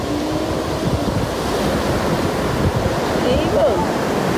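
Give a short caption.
Ocean surf breaking and washing up the beach, with wind on the microphone.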